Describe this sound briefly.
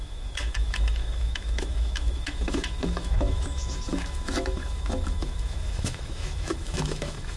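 Plastic waste-pipe fittings clicking, tapping and scraping as gloved hands push them together and onto the pipes.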